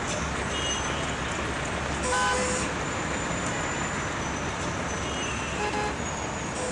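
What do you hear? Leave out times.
Busy city street traffic: a steady wash of engine and tyre noise with car horns honking several times.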